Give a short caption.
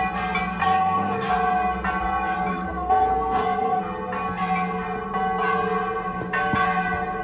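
Church bells ringing in a continuous peal.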